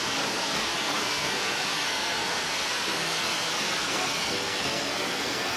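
AV-8B Harrier hovering, its Pegasus vectored-thrust turbofan giving a steady, unbroken jet noise.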